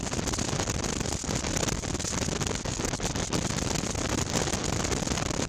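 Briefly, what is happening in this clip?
Steady wind rush over a helmet-mounted microphone at road speed, mixed with the 2019 Suzuki V-Strom 650's V-twin engine running at an even cruise.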